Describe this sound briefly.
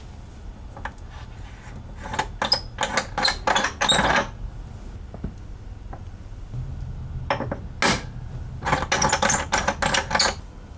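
Scattered small clicks and metallic rattles of hand handling and switching.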